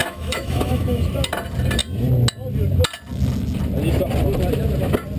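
Race car engine idling unevenly, heard from inside the stripped, roll-caged cabin, with scattered clicks and rattles.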